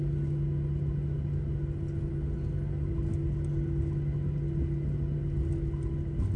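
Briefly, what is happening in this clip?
Cabin noise of a Boeing 737-800 taxiing: its CFM56-7B engines running at idle, heard as a steady low hum with a rumble underneath.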